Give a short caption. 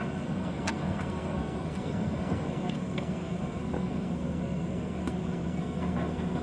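Steady diesel engine hum from a tracked excavator and a dump truck at work, with a few sharp knocks of rock against steel as the excavator digs and loads.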